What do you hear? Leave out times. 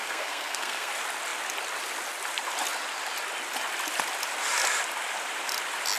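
Steady rushing of a shallow, clear river flowing over stones, with a few faint ticks and brief swells in the hiss.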